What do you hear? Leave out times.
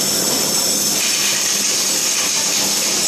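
Banknote counting machine running, riffling notes through its feed.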